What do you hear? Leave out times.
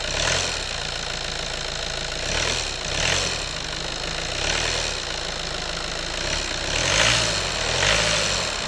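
Car diesel engine idling steadily with a knocking clatter.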